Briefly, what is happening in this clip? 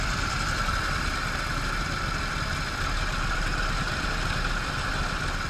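Vintage Indian motorcycle engines idling steadily, with no revving.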